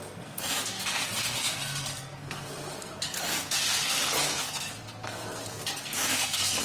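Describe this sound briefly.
Automatic banana chips packing machine running: dry banana chips rattle and clatter in its rotating measuring-cup filler as they are swept into the cups and dropped into the bags.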